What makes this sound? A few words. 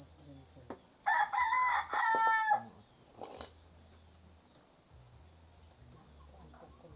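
rooster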